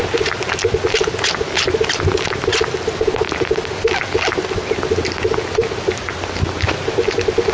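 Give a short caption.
Cat suckling on a person's fingers.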